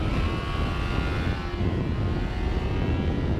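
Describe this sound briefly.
Motorcycle riding at speed, with heavy wind rush on the microphone.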